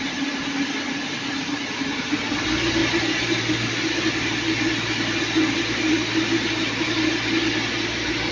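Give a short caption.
CrossCountry Class 220 Voyager diesel multiple unit standing at the platform, its underfloor Cummins diesel engines idling with a steady drone.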